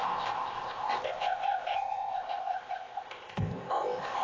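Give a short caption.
Studio audience laughing.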